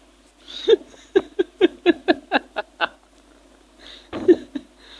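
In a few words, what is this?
laughter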